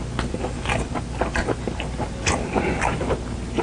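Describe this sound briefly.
A person chewing a mouthful of grilled Patagonian toothfish with the mouth closed: soft, wet mouth clicks and smacks at an irregular pace.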